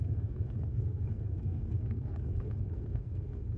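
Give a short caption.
Car cabin road noise from driving slowly on a wet, unpaved dirt road: a steady low rumble of tyres and a stiff sports suspension, with a few brief knocks from bumps in the road.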